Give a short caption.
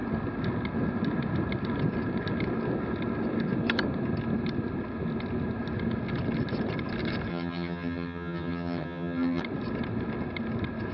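Riding noise picked up by a camera mounted on a moving bicycle: steady road and traffic noise with a constant hum, broken by a few sharp clicks or knocks from the bike.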